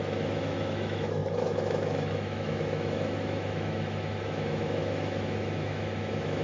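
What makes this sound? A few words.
lathe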